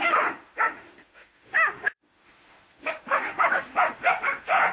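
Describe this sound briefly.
Several puppies barking and yapping at a water buffalo in rapid, overlapping runs of short, high barks.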